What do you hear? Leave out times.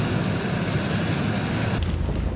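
Harbour wind buffeting the microphone over a steady low machine hum.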